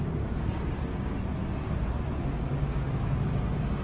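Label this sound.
background noise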